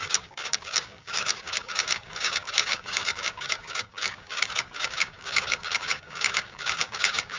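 Close handling noise of paper and plastic craft materials: rapid, irregular crinkling and clicking, about five a second, that cuts in shortly after the start and cuts off suddenly near the end.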